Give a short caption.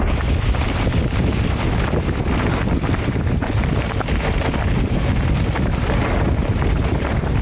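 Wind buffeting a helmet-mounted camera's microphone as a bicycle rolls fast down a gravel dirt track.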